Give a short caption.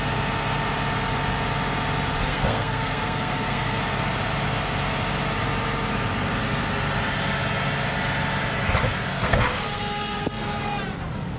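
John Deere tractor engine running under hydraulic load while a high-tip silage trailer lifts and tips a load of chopped maize.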